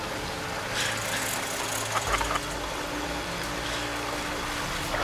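Sportfishing boat's engine running steadily under way, a low rumble that steps up about two seconds in.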